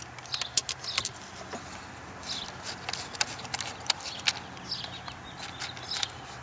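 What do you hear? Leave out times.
Irregular small metallic clicks and light clatter of a socket wrench and fingers loosening and unscrewing a 10 mm nut, with its washers, from a bolt.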